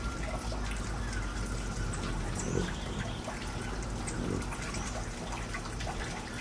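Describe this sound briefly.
Forest ambience: a steady background hiss with scattered faint high chirps and drip-like ticks.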